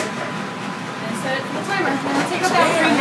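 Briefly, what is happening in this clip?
Steady hum of commercial kitchen equipment around a row of waffle irons.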